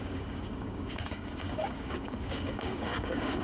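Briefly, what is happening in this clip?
Handling noise from paper pads and sketchbooks being shuffled: faint rustles and light taps over a low steady hum.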